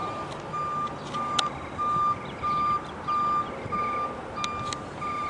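Hi-rail pickup truck's backup alarm beeping: one steady tone repeated evenly, about one and a half beeps a second.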